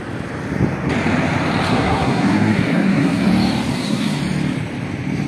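A small motorcycle passing close by: its engine swells about a second in, is loudest around the middle, and fades away near the end.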